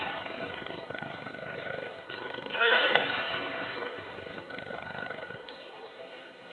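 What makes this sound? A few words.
shout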